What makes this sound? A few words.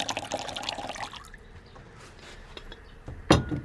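pouring liquid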